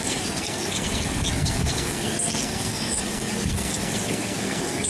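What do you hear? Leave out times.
Small ground-feeding songbirds, juncos and finches, calling with scattered short chips and twitters.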